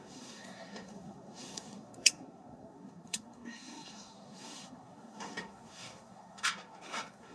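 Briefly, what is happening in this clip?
A few light clicks and knocks of sticks and metal as a small titanium wood stove is tended and fed at its open door, over a low steady background.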